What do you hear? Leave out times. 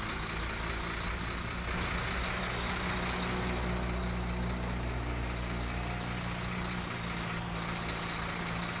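2006 DAF LF75.360 dump truck's diesel engine idling.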